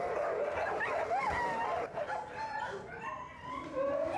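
Dogs barking and yelping in a dogfight, heard on a film soundtrack.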